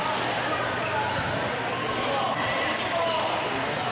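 Game noise of an indoor futsal match in a reverberant sports hall: players' and spectators' voices calling, with the futsal ball being kicked and bouncing on the wooden court floor.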